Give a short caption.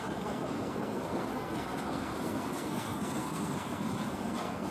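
Freight wagons of a mixed train (gondolas, tank cars, hopper cars) rolling past: a steady, loud rumble of steel wheels on rail with clickety-clack over the rail joints.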